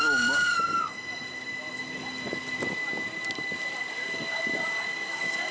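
Bernina Express train's wheels squealing on the rails, heard from inside the carriage: a loud high squeal for about the first second, then a fainter steady high whine over the rumble of the moving train.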